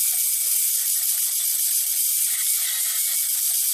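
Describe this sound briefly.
Angle grinder with an abrasive disc grinding the edge of a small steel plate, running steadily with a high whine.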